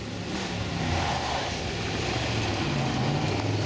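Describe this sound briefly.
Several Ford V8 rally cars driving hard on gravel, one after another: the V8s rev up and fall back again and again through gear changes as each car passes, with a rushing noise of tyres on gravel.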